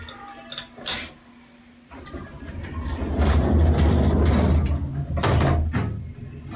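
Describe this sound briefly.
Old elevator door sliding shut: a few light clicks and knocks.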